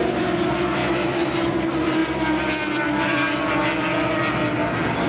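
A pack of racing motorcycles running hard through a corner, several engines overlapping at high revs, their pitch sagging slowly.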